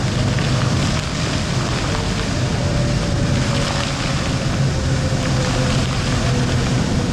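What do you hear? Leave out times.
Indoor fountain's water jets arcing and splashing into a shallow pool: a steady rush of falling water.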